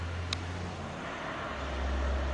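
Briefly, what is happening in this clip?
Airbus A320 jet engines on landing.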